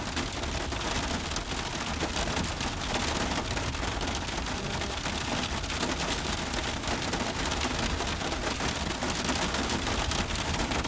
Sound effects > Natural elements and explosions
Raining on a car, but you are inside! the car is a Peugeot 407 recorded with a pair of clippy em172 recorded on zoom F3 France, dec 2025